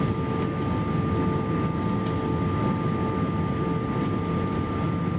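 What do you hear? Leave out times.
Cabin noise inside an Airbus A321 in flight: the steady drone of its IAE V2500 engines and the rush of air past the fuselage, with a few steady whining tones.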